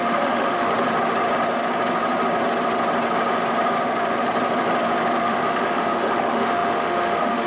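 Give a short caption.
Giddings & Lewis horizontal boring mill running steadily, its milling cutter facing the bottom of a cast-iron shaper base flat: a continuous machine hum with several steady tones.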